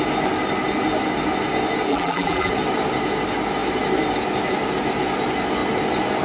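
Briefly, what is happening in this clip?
Large engine lathe running, turning a chrome-plated ship's engine cylinder liner in its chuck, with a steady mechanical hum and whine of many fixed tones.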